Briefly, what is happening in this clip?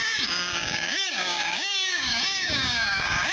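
Grave Digger HPI RC monster truck's .27 big-block two-stroke nitro engine, a high-pitched buzzing engine note. It revs up and down over and over as the throttle is blipped and eased off while the truck drives and turns.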